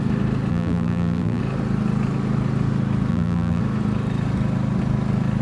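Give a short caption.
Ride-on lawn mower engine running steadily at an even speed while the mower is driven across grass, with no revving or change in pitch.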